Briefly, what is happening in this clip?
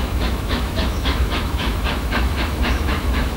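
Steam locomotive working hard as it approaches, its chimney exhaust beating in a fast, even rhythm that grows slowly louder, over a steady low rumble.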